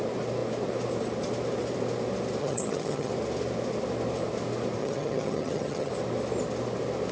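Northern cardinal nestlings giving faint, thin, very high begging peeps in short runs while the male cardinal feeds them at the nest, with one sharp downward chip about three seconds in. A steady low hum lies underneath and is the loudest sound.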